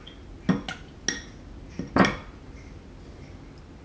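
Light clinks and knocks of small hard objects being handled, about five short hits in the first two and a half seconds.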